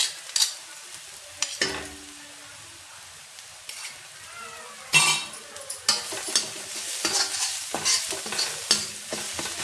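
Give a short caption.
Onion, garlic and ginger paste sizzling in hot oil in a wok, with a spatula scraping and tapping against the pan as it is stirred.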